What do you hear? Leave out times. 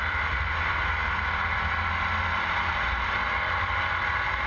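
Formula Vee race car's air-cooled Volkswagen flat-four engine running hard at racing speed, heard from the cockpit. The revs rise and fall as the car works through the corners.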